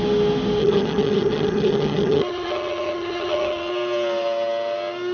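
Router in a router table running at high speed with a steady whine. About two seconds in, the sound changes abruptly to the router cutting a board fed past the bit, its pitch a little lower and wavering under load.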